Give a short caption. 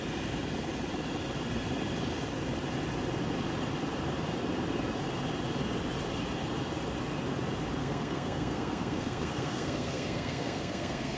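Airbus ACH135 helicopter's twin turbine engines and rotor running steadily: an even, loud rushing noise with a thin high whine over it.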